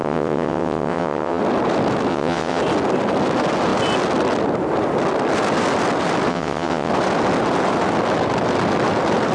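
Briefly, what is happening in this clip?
Steady wind rush over the microphone of a camera riding on a moving Suzuki Raider R150 motorcycle, with the bike's engine and road noise underneath.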